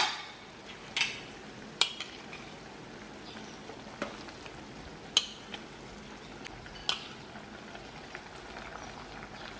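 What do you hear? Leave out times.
A metal spoon clinks and scrapes against a ceramic plate and a steel pot as fish and broth are spooned into the pot.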